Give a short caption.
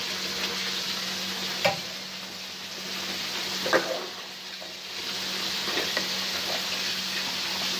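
Onion-tomato masala sizzling in hot oil in a metal cooker pot, with a spoon scraping and clicking against the pot as it is stirred.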